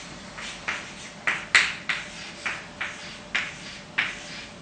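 Writing: a run of short scratchy strokes, about two a second, the loudest about one and a half seconds in.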